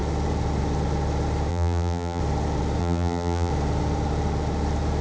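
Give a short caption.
Piper PA-28's piston engine and propeller droning steadily in cruise, heard inside the cabin.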